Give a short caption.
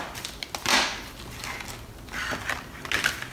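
Clear plastic bag crinkling and rustling as hands unpack laminated card discs, with irregular sharp clicks and taps of the cards being handled and set down on a table.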